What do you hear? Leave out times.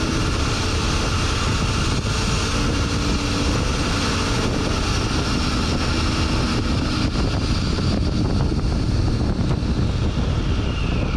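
Four-wheel drive's engine running as it climbs a dirt track, its note shifting up and down, with tyre and wind noise.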